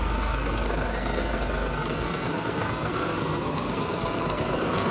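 Heavy lorry's diesel engine running with a low, steady rumble.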